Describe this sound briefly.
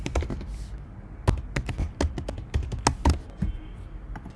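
Typing on a computer keyboard.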